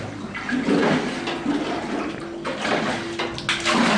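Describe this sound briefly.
Water pouring from a plastic bucket into a plastic bucket of salt and splashing as brine is made up.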